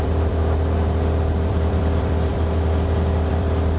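Light aircraft's piston engine and propeller droning steadily, heard from inside the cabin: a deep, even hum with a constant higher tone over it.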